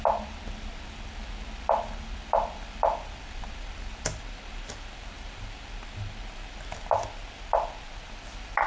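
Lichess online chess move sounds: a string of short wooden clicks, one for each move played, about ten in all, in irregular bursts with three in quick succession near the end.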